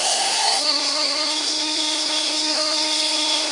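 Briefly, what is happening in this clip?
Aldo MB1931 A 12-inch benchtop thickness planer switched on.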